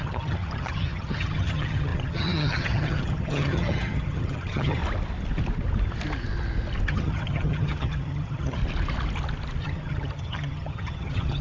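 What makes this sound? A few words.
kayak paddle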